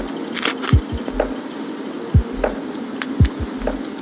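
Irregular light clicks and soft thuds from handling metal tweezers, a sticker sheet and a plastic mini 4WD body shell while decals are applied.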